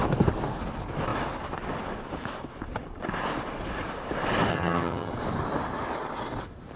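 Skis scraping and carving over packed snow, swelling with each turn every second or so, with wind rushing over the microphone.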